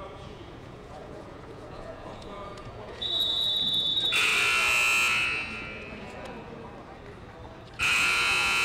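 Gymnasium scoreboard buzzer sounding twice, two loud buzzes of a little over a second each, about three and a half seconds apart, the first led in by a high steady tone lasting about a second.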